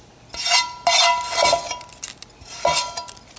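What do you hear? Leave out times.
Dry-roasted coriander seeds and curry leaves dropped by the handful into a stainless-steel mixer-grinder jar. The seeds rattle against the steel in repeated short bursts, with sharp clinks and a ringing from the jar.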